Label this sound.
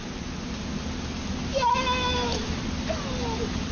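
woman's voice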